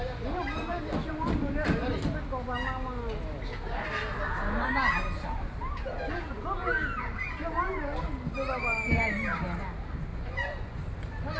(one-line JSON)
{"title": "SiPing Park, Taipei City - in the Park", "date": "2014-04-04 16:21:00", "description": "Kids play area, Voice chat between elderly, Holiday in the Park, Sitting in the park, Traffic Sound, Birds sound\nPlease turn up the volume a little. Binaural recordings, Sony PCM D100+ Soundman OKM II", "latitude": "25.05", "longitude": "121.53", "altitude": "15", "timezone": "Asia/Taipei"}